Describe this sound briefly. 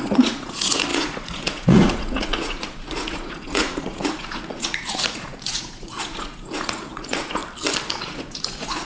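Close-miked biting and wet chewing of fresh strawberries and white grapes: many small juicy clicks, squishes and crunches in an irregular run.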